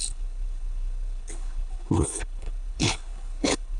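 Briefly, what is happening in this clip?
Cardboard shipping box being opened by hand.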